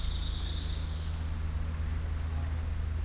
quarry, Marušići, Croatia - void voices - stony chambers of exploitation - poems